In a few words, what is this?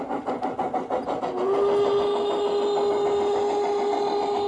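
model locomotive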